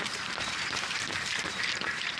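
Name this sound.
footsteps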